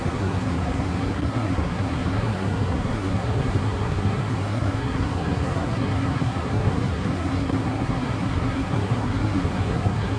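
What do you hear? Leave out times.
A car's ventilation fan blowing air through the dashboard vents: a steady, unchanging rush of air, heaviest in the low range.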